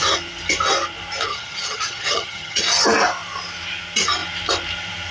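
Metal spatula scraping and stirring thick masala around a metal kadhai, in irregular scraping strokes, with one longer, louder scrape about two and a half seconds in.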